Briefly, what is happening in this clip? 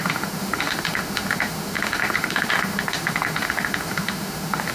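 Fully tuned KeyCool KC84 mechanical keyboard with Akko CS Matcha Green linear switches and PBT doubleshot keycaps, typed on fast and continuously: a dense run of keystrokes with a few short pauses. The keystrokes are deep and thocky.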